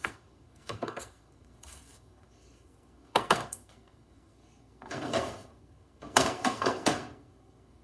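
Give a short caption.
Chef's knife chopping onion on a plastic cutting board.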